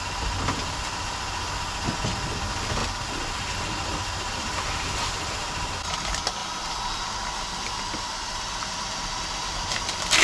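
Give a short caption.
A wooden stick stirring two-component epoxy paint in a tin, with scattered knocks and scrapes against the tin.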